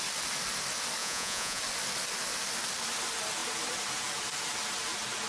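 Steady rush of a waterfall: an even hiss of falling water that does not change.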